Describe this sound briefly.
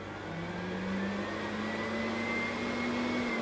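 Bosch Powermax 1700 W vacuum cleaner's motor and fan run on test with the cover off, after a motor repair with a new commutator and carbon brushes.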